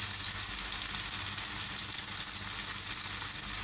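Karimeen fish shallow-frying in oil in a cast-iron pan with crushed shallots and garlic, a steady sizzle with fine crackles and pops.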